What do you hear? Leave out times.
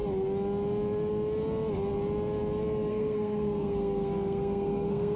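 Kawasaki Ninja ZX-10R superbike's inline-four engine under hard acceleration, heard from the rider's helmet with wind rush.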